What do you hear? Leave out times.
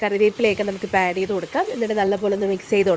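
Chicken pieces sizzling as they fry in a non-stick kadai, stirred with a wooden spatula, under a woman talking throughout.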